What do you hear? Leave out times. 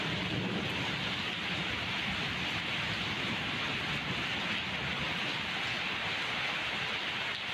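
Heavy monsoon rain falling steadily on garden foliage and ground, a loud, even hiss. Low rumbles come and go beneath it.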